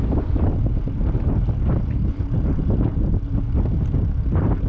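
Wind buffeting the microphone, a loud, unsteady low rumble, as from moving fast downhill.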